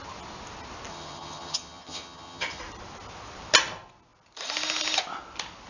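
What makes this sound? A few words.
cordless drill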